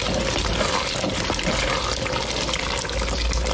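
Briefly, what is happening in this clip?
Thick bitterleaf soup bubbling at a boil in a pot while a wooden spoon stirs it, with many small pops and wet sloshing throughout.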